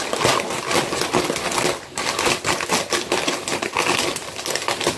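Gift packaging crinkling and rustling in irregular crackles as it is unwrapped by hand.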